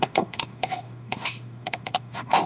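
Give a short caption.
Computer keyboard keys and mouse buttons clicking irregularly as the 3D viewport is navigated in Blender, with short clicks throughout. A faint low steady hum runs underneath.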